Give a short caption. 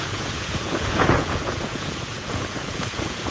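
Strong cyclone wind gusting through trees and buffeting the microphone, a rushing noise that swells and eases.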